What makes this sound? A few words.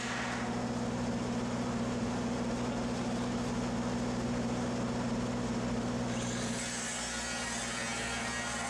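angle grinder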